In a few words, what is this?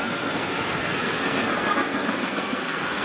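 train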